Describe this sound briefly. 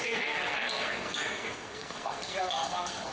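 Players calling out to each other during a seven-a-side football match, with the sharp thud of the ball being kicked a few times.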